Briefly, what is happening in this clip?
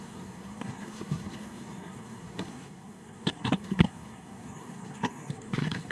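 Scattered light clicks, taps and scrapes of a plastic syringe and a tubeless sealant bottle being handled on a wooden bench while sealant is drawn up into the syringe.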